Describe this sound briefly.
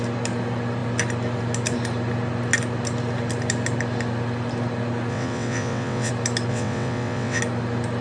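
Scattered light clicks and taps of small metal parts, tools and a plastic parts bag being handled on a workbench, over a steady low hum.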